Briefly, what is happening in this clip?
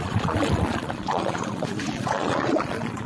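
Shallow water sloshing and lapping in uneven surges around people wading at the water's edge, with some wind on the microphone.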